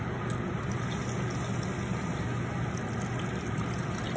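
Water being poured steadily into an earthen clay pot onto fried chili-masala paste, a continuous splashing pour, with a couple of faint clicks.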